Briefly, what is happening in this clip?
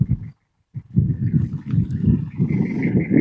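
Wind buffeting the microphone: a rough low rumble in two long gusts.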